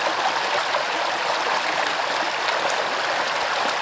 Soundscapes > Nature
Babbling brook 2
The sound of a stream in northern Sweden flowing quite heavily.
brook, nature, relaxing